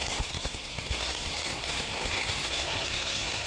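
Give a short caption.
Electric arc welding on steel plate.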